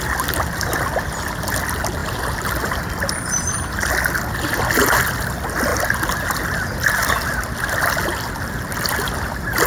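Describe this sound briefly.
River water lapping against a rocky bank: a steady wash with a few louder laps and splashes.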